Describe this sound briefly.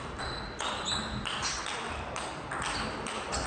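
A table tennis rally.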